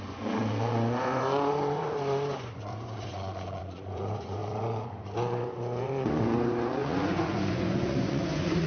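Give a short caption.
BMW 2002 rally car's four-cylinder engine revving hard as it is driven round a tight course, its pitch repeatedly climbing and dropping with gear changes and lifts off the throttle.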